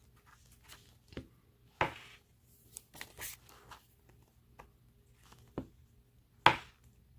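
Pages of a large photo book being turned and handled: a few short, sharp paper flaps and rustles, the loudest near the end.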